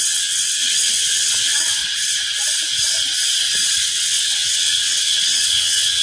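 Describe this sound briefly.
Loud chorus of many crickets chirping, a dense high-pitched ringing in several layered tones with a fast pulsing texture.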